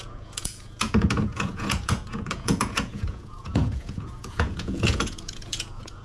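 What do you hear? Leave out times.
Hand tools working on an air handler's metal fittings and panels: irregular clicks, taps and clinks of metal on metal, with denser clattering now and then.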